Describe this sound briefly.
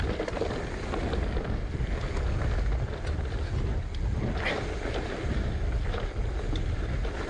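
Wind buffeting a GoPro's microphone during an e-mountain-bike ride, a loud steady rumble with scattered knocks and rattles from the rough trail.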